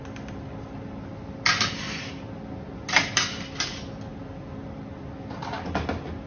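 Metal spoon and kitchenware being handled on a steel counter: sharp clinks and clatters about one and a half seconds in, a quick run of them between three and four seconds, and softer knocks near the end, over a steady background hum.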